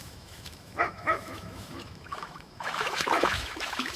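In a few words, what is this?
fish splashing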